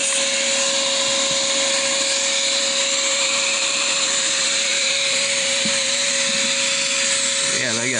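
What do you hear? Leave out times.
Vacuum motor running loud and steady with a constant high whine, kept on to suck up small hive beetles from an open beehive.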